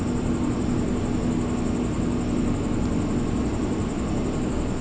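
Steady background hum with a constant hiss, unchanging throughout.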